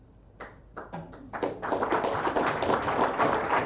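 Audience applauding: a few scattered claps start about half a second in and build within a second into steady applause.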